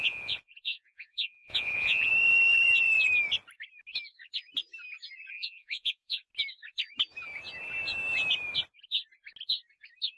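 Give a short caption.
Crested partridge (roul-roul) calling.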